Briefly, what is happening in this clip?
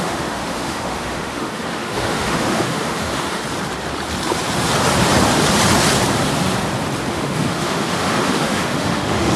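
Ocean surf breaking on a sandy beach.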